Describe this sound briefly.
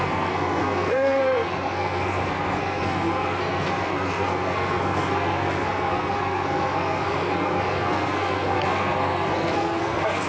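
Inside a moving school bus: steady engine and road noise with a low hum as the bus drives along.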